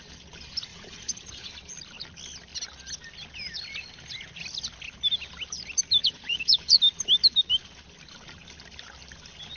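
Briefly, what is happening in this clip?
Water pouring steadily into a small plastic basin.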